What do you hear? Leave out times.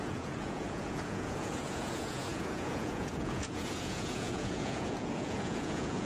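Tsunami water surging through a harbour and over a seawall: a steady rush of churning water.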